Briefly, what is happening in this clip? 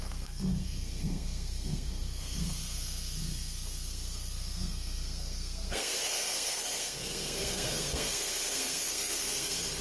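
Steam tank locomotive 80136 passing at close range.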